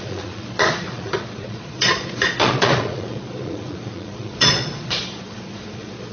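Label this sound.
stirring wok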